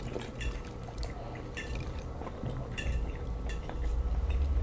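Close-up eating sounds: wet chewing and mouth clicks with small taps of forks on plates, and a sip of iced tea through a straw near the end. A steady low hum runs underneath.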